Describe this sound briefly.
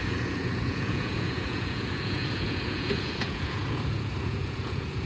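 SUV engine running steadily at low revs while it slowly reverses, pulling a boat on its trailer: a constant low hum.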